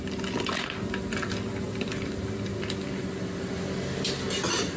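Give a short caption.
Drink-making at a cafe counter.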